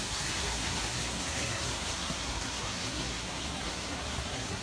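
Steady rush of hurricane wind and rain, with gusts buffeting the microphone in a low, fluttering rumble.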